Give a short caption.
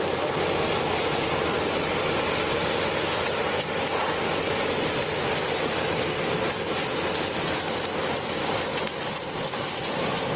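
Case sugarcane harvester cutting cane: its engine and chopping machinery run steadily in a dense, noisy din, with cane billets pouring from the elevator into the trailer running alongside.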